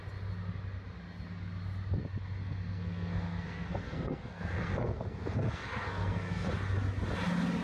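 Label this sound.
propeller aircraft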